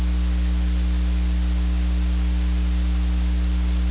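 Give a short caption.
Steady electrical hum: a strong low tone with several higher overtones, unchanging in pitch and level.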